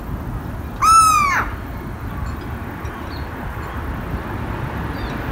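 Black-headed gull giving a single drawn-out call about half a second in, its pitch rising and then falling, over a steady low background rumble.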